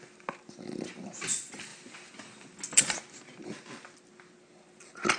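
English bulldog growling in play while being teased by hand, in several short bursts, the loudest about two and a half seconds in and a cluster near the end.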